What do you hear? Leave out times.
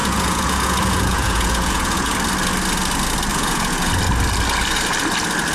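150-horsepower outboard motor running at low speed, pushing the boat slowly along with a steady low hum.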